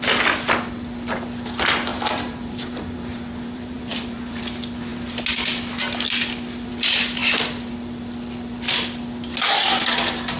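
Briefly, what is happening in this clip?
Scattered short rustles and clicks from gloved hands handling a cut-out template and a steel tape measure against a car frame rail, over a faint steady hum.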